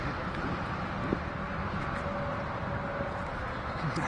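Steady hiss of road traffic from a nearby street, with a faint steady tone in the second half.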